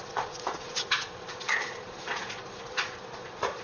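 Mountain bike's RST coil-spring front suspension fork pumped up and down by hand, its preload adjuster wound tight, giving a run of sharp knocks at two to three a second, the loudest about halfway through with a brief ring.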